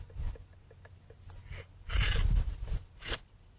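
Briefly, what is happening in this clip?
Scraping and crunching of loose dirt under a Losi Trail Trekker RC crawler as its tyres claw up a steep rut, in short irregular bursts with small clicks.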